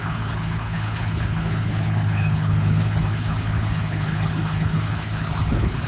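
John Deere tractor engine running steadily under load as it pulls a Claas four-rotor rake, with a steady hiss from the spinning rake rotors; it grows a little louder midway as the tractor passes close.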